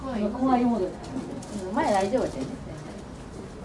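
People's voices: two short vocal utterances, the first lasting about a second and the second, shorter one swooping up and down in pitch.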